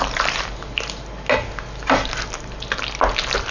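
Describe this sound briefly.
Risotto cooking in a stainless steel sauté pan, with soft scattered clicks.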